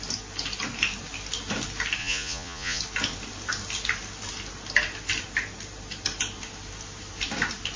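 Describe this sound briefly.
Tempeh cubes deep-frying in hot oil in a wok: a steady sizzle with many sharp crackling pops as the fried pieces are lifted out with a wire strainer.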